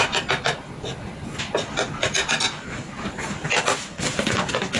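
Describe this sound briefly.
Close-up eating sounds of a man chewing noodles: clusters of quick mouth clicks and smacks.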